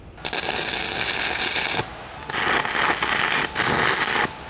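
Stick-welding arc crackling in two bursts, the first about a second and a half long, the second about two seconds: tack welds being laid on the corners of a steel I-beam.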